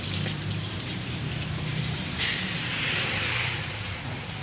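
Windscreen wiper blades of a 2006 Honda Civic sweeping across the wet windshield, over a steady low hum, with a short sharp swish about two and a half seconds in. This is the wet-glass test of whether the wiper rubber still makes noise after the windshield was polished.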